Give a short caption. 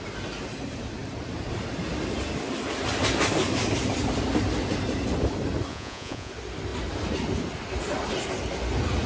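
Double-stack intermodal freight train cars rolling past: a steady low rumble of steel wheels on the rails.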